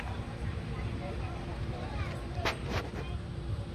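Low, steady rumbling noise on a phone's microphone, with three sharp clicks, one right at the start and two close together near the three-second mark, over faint background voices.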